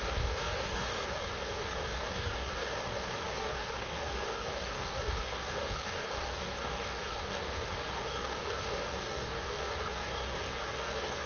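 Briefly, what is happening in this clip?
Steady rushing of a small waterfall and stream, a constant even noise, with a low hum underneath that shifts in pitch a few times.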